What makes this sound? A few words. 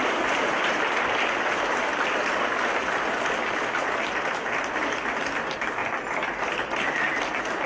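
applause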